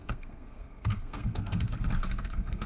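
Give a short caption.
Typing on a computer keyboard: irregular runs of key clicks with short pauses between them, and dull low thumps under the busiest stretches.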